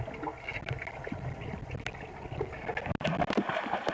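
Muffled, churning water heard underwater as a dog swims down to the bottom of a swimming pool. About three seconds in, the sound turns brighter and louder with water splashing.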